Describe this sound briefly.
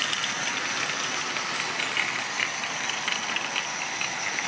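Model railway goods trains running on the layout's track: a steady rattle of small wagon wheels and running gear on the rails.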